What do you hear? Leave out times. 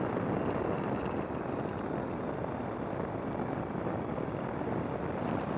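Steady rush of wind on the microphone of a camera riding on a moving motorcycle, mixed with the motorcycle's engine and road noise.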